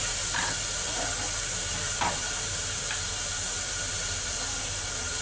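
Onion-tomato masala frying in ghee in a pan, a steady sizzle, with a light clink about two seconds in.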